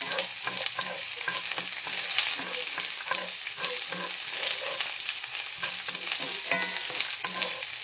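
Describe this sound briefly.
Garlic and red onion sizzling in hot oil in a cast iron skillet, stirred and scraped around the pan with a wooden spoon.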